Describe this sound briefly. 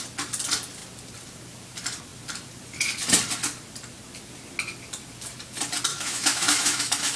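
A pen scraping and tapping inside a makeup compact, digging out the pressed powder.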